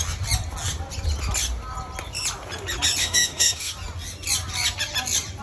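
Conures squawking in a flurry of short, harsh, high-pitched calls, coming thickest about two and a half to three and a half seconds in.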